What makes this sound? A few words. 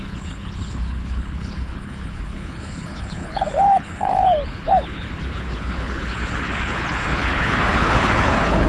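spotted dove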